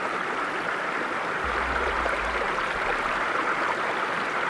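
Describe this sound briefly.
Steady rush of a small brook running over rocks.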